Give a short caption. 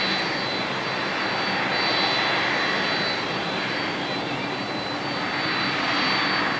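Boeing 777's twin jet engines running at low power as the airliner rolls out after landing.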